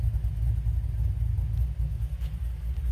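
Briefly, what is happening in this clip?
Chevy C10's LS V8 engine idling with a steady, uneven low rumble.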